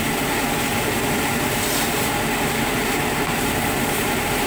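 Mushrooms and red peppers sizzling in a hot frying pan as they are stirred with a spatula, with a couple of light clicks of the spatula against the pan.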